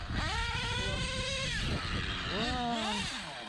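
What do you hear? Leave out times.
Nitro-fuelled RC car's small two-stroke glow engine revving up and down under throttle, its high-pitched note rising and falling several times.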